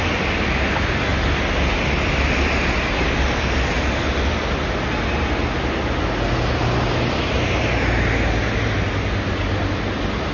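City street traffic noise: vehicles running past with a steady low rumble, one passing more clearly about eight seconds in.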